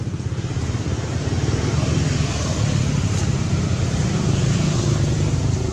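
Low rumble of a motor vehicle engine, growing louder about two seconds in and easing slightly near the end.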